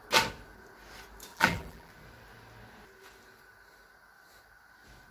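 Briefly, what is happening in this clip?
A flatbread being turned over on a nonstick tawa (griddle): three short knocks against the pan.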